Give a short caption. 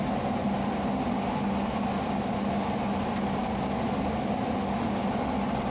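Steady mechanical drone of a repair-shop bay, a low hum over an even noise.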